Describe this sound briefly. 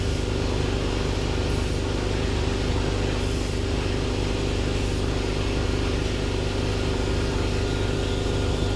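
Hypertherm 65 plasma torch on a CNC plasma table cutting sheet steel: a loud, steady hiss of the arc and cutting air with a constant hum beneath it.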